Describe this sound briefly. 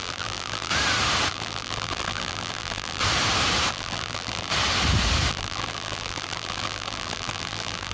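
Steady rush of a mountain waterfall, an even hiss of falling water.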